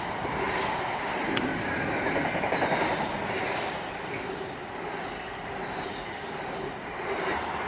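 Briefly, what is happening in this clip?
Container freight train's wagons passing close by: a steady rumble of wheels on rail with a regular clickety-clack.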